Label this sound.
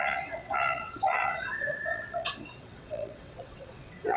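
dog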